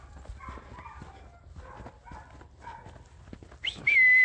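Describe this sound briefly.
Footsteps through field cover.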